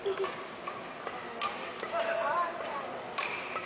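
Badminton hall between rallies: faint background chatter and hall noise, with three sharp isolated clicks a second or two apart and a brief squeak about halfway through.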